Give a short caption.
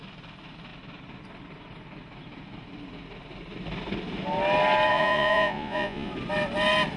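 Steam locomotive 70000 Britannia, a BR Standard Class 7 Pacific, approaching at speed with its train.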